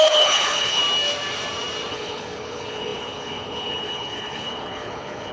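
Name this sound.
ducted fan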